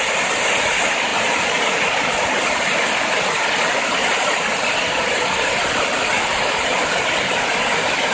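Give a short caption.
Whitewater river rushing over boulders and small falls, a steady roar of water.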